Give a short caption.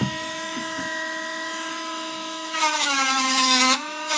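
A handheld engraver pen's small rotary motor whining steadily as its spinning bit engraves a wooden knife handle. In several stretches it grows louder and wavers in pitch as the bit bites into the wood.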